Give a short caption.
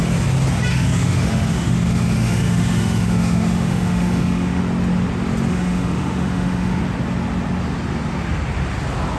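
Rush-hour city road traffic.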